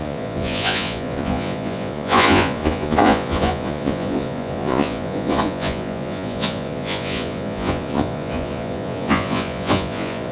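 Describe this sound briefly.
Cardboard box and its plastic wrapping being handled while unpacking: scattered knocks and scrapes of the box flaps and lid, and crinkling rustles of the plastic bag.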